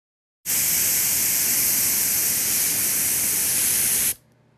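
A steady, high hiss that starts abruptly about half a second in and cuts off suddenly a little before the end, leaving a faint low hum.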